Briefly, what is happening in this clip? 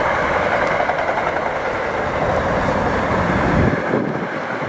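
Siemens Vectron electric locomotive drawing a freight train of double-deck car-carrier wagons, growing louder as it approaches.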